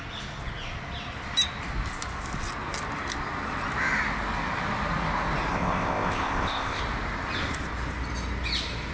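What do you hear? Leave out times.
Outdoor birds calling and chirping, some with crow-like caws, over a steady low rumble.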